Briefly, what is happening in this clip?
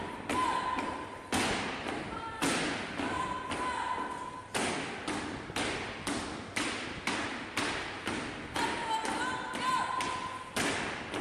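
Boots of a marching escort squad stamping in unison on a gymnasium floor.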